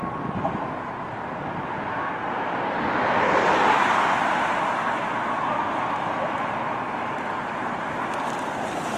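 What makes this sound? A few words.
fire engine siren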